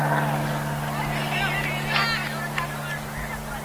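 A steady low hum under scattered distant shouting voices of players and spectators, the clearest shouts about two seconds in.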